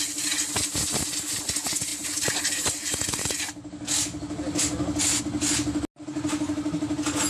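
Spray hissing in a series of short bursts, about two or three a second, from about three and a half seconds in, as the dirty air-cleaner boot is cleaned. Under it runs the steady hum of an idling engine, with light clicks and knocks of parts being handled in the first half.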